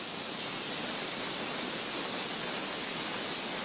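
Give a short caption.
Abrasive blasting.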